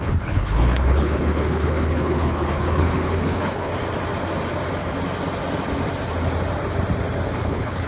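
Small outboard motor on a trimaran's stern starting up in the first second and then running steadily with a low hum.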